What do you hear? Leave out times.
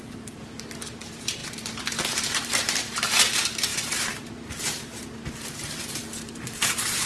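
Clear plastic cover film on a diamond-painting canvas crinkling in irregular bursts as hands press and smooth it down to work out a bubble and crease.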